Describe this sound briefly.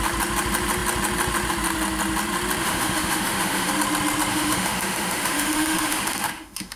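Singer 401A sewing machine running steadily at speed, stitching through six layers of heavy denim with a fast, even needle rhythm.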